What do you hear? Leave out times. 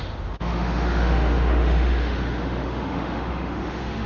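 Outdoor ambience: a steady low rumble like distant road traffic, with faint small-bird chirps. The background changes abruptly several times where the footage is cut.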